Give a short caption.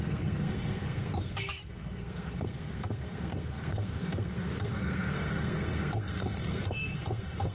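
Heavy meat cleaver chopping raw chicken on a thick wooden chopping block: sharp chop after chop, over a steady low background rumble.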